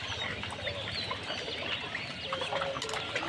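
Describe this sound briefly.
A herd of pigs grunting.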